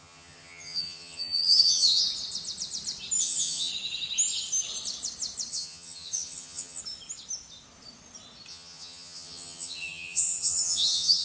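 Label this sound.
songbird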